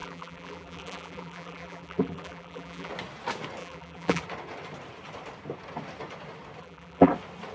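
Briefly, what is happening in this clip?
A wooden rolling pin knocking sharply on the table a few times.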